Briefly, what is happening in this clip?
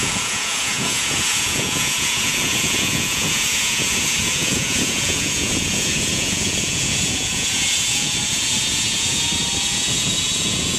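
Eurocopter EC135 helicopter starting up.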